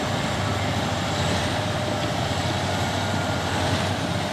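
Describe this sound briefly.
Caterpillar D8R bulldozers' six-cylinder diesel engines running steadily under load while pushing material, with their steel tracks clattering.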